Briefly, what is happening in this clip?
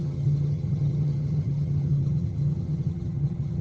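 2017 Triumph Street Triple 765R's 765 cc inline three-cylinder engine through an SC Project SC1-R titanium exhaust, riding at low speed.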